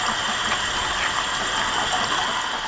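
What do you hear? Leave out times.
Water trickling and splashing as it runs off a corrugated galvanized steel roof into a makeshift flashing gutter and pours down into PVC pipe.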